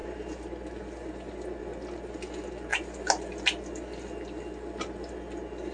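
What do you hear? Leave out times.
Spatula stirring a thick, creamy chicken and cheese sauce in a stainless steel skillet: soft wet squishing.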